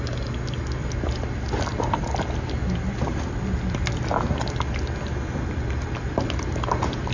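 Thick tomato-based chicken stew simmering in a pot, with scattered small wet pops and clicks from the bubbling sauce over a steady low hum.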